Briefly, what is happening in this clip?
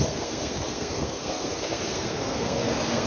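Steady din of a busy indoor exhibition hall, a dense low rumbling noise with no single clear source.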